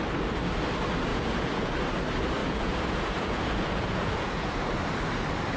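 Steady rain falling, an even noise with no breaks.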